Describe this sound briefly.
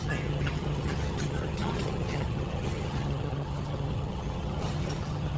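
Truck engine idling steadily with a low hum.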